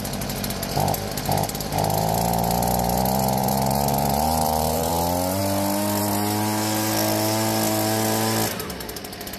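Stihl BG50 leaf blower's small two-stroke engine idling just after a cold start, left running so fuel can fill the carburetor's circuits. Its pitch climbs in steps over a couple of seconds, then holds steady. Near the end the engine note drops away to a quieter, even rushing sound.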